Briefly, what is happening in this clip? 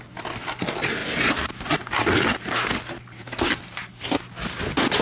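Corrugated cardboard boxes being handled and folded: irregular rustling and scraping with sharp knocks of the board.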